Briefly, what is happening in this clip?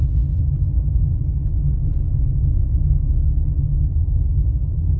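A car driving at low speed, heard from inside the cabin: a steady low rumble of road and engine noise.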